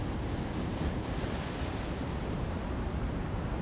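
Surf washing in over rocks and through foam, with wind buffeting the microphone. The wash swells briefly about a second in.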